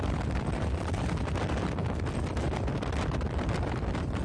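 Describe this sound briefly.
Wind blasting the phone's microphone from a moving vehicle: a steady heavy rumble with dense crackling, over the vehicle's road noise.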